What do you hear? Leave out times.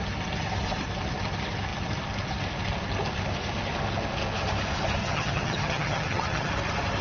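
Steady running and trickling water in a hippo's pool, with a low, steady hum underneath.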